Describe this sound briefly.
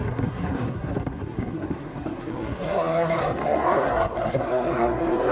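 MotoCzysz C1 prototype superbike's engine at speed, approaching and growing louder, its pitch climbing and dropping as it revs.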